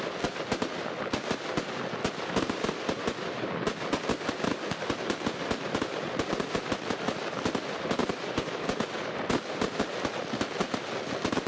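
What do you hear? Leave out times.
Professional fireworks display.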